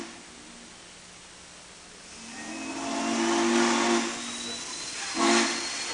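Steam locomotive whistle sounding a chord of several low tones: a long blast from about two seconds in to five seconds, and a short toot near the end, over a steady hiss of steam. A blast is just ending as the sound begins.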